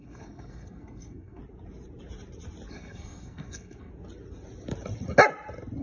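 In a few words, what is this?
dog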